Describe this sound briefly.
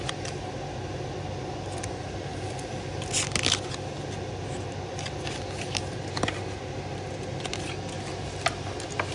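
Trading card booster packs being opened and the cards handled: short tearing and crinkling sounds and scattered clicks over a steady low hum.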